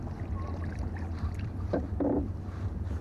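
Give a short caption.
Wind buffeting the microphone in a small open boat at sea, a steady low rumble.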